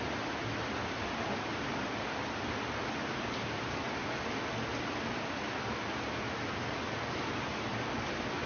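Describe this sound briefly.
Heavy rain falling steadily, an even hiss of water.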